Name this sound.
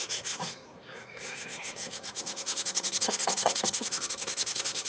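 sandpaper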